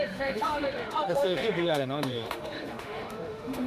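Crowd chatter: several people talking and calling out at once, with a single sharp click about halfway through.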